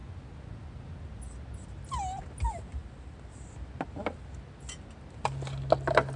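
Toy poodle whimpering while waiting for its food: two short, falling whines about two seconds in. Near the end, light clinks from the dog eating out of a stainless steel bowl, over a steady low hum.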